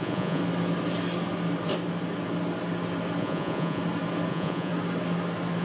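Beverage-Air UR30GE mini fridge's refrigeration compressor and fan running with a steady hum on a test run after a new capacitor was fitted: the compressor now starts and keeps running, and the fridge begins to get cold.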